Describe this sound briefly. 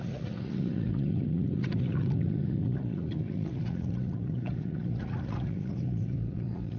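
A boat motor running with a steady low hum.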